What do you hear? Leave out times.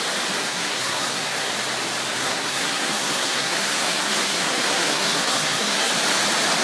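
Water rushing steadily down a sloping rock face in a small waterfall cascade, growing gradually louder.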